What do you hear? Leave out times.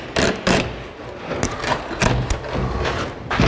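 Utility knife cutting a strip from a roll of 1/8-inch hardware cloth (wire mesh): a long run of quick, irregular clicks and scrapes as the wires are cut, with the stiff mesh rattling as it is handled.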